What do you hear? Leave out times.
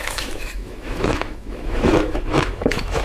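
Close-miked biting and chewing of mouthfuls of fluffy shaved ice mixed with hard coloured ice crystals: dense, irregular crunching that goes on without pause.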